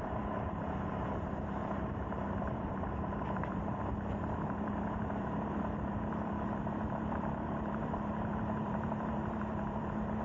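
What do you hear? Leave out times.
Royal Enfield Scram 411's 411 cc single-cylinder engine running at a steady cruising speed under way. The engine note holds one constant pitch throughout, with no gear changes or revving.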